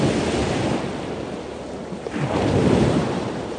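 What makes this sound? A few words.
surf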